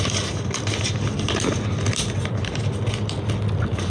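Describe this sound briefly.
Square sheet of origami paper being folded and pressed into creases by hand: scattered small crinkles and ticks.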